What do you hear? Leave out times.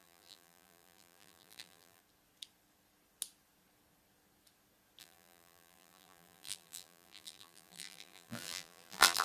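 Hands handling surprise eggs and their small plastic toys: scattered small clicks and taps.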